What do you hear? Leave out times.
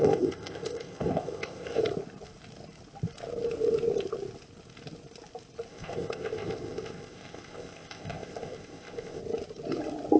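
Muffled underwater water noise recorded while snorkeling: irregular sloshing and gurgling with scattered faint clicks.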